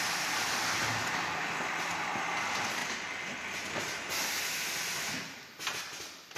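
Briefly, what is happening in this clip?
Automatic atta flour packing machine line running.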